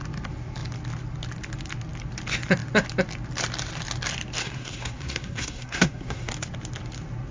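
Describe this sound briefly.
Plastic card sleeves crinkling and rustling as trading cards are handled and slid into them.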